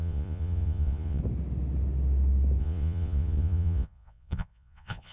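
Motorboat engine running under way, with wind buffeting the microphone and water rushing past the hull. It cuts off abruptly about four seconds in, followed by two short sharp clicks.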